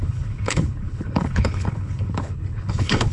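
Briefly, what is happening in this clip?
Irregular small metal clicks, taps and rattles of hands fitting the retaining clip onto the brake pedal pushrod under the dashboard of a 2000 Chevrolet Silverado 2500, over a steady low hum.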